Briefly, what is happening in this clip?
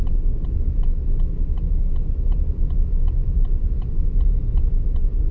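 Low, steady rumble of a car's engine and tyres heard from inside the cabin.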